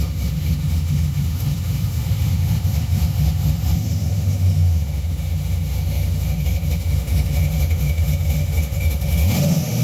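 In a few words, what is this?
truck engine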